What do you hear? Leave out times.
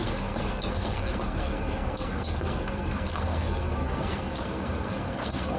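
Gloved hand tossing and squeezing chwinamul greens in a sticky gochujang dressing in a stainless steel bowl.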